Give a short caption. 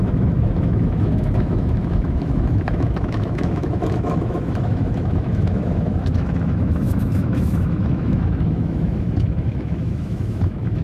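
Automatic car wash heard from inside the car: a steady low rumble of machinery and water on the body.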